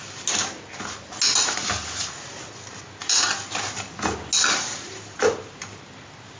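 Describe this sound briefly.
Hands kneading a mashed raw-banana cutlet dough in a stainless steel bowl: irregular clinks and knocks against the metal bowl, a few at a time.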